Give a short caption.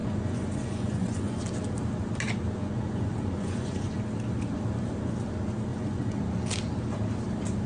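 Knife cutting and scraping through a grouper's flesh on a plastic cutting board, with wet squishing handling and scattered sharp clicks, over a steady low hum.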